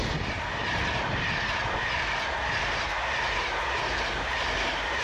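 Electric express passenger train passing close by at line speed, around 115 mph, as the first train over newly laid switches and crossings. The sound is loud and steady throughout.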